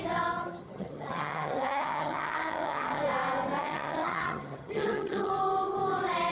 Manlleu, España - Caramelles
Les caramelles són unes cançons i balls populars que es canten per Pasqua o Pasqua Florida. Les caramelles tenien, tradicionalment, temàtica religiosa: cantaven la joia de la resurrecció de Crist, però en els últims temps han incorporat cançons de to festiu i, també, d'aire satíric sobre qüestions locals. Flix, La Seu d'Urgell, Sant Julià de Vilatorta, Súria, Callús, Mataró i Cardona, són les poblacions amb més tradició. A Sant Julià de Vilatorta els caramellaires canten els Goigs del Roser, i porten una vestimenta de gala pròpia de l'antiga ruralia catalana: barret de copalta, capa negra amb valona sobreposada, bordó, i llaç català de color morat. A Súria s'hi celebra l'aplec de Caramelles més nombrós, que reuneix vuit colles i mig miler de cantaires.
17 April, 11:28